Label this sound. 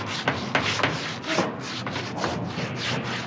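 hand sanding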